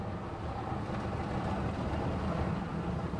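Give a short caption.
Rotating car-wash side brushes scrubbing against the car's body and windows with spraying water, heard from inside the car.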